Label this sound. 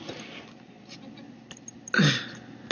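voice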